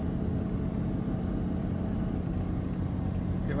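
Semi-truck engine droning steadily under load, with road and tyre noise, heard inside the cab while the loaded truck climbs a mountain grade.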